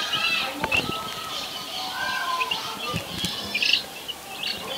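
Young chicks peeping faintly while they forage, a scatter of short, high chirps.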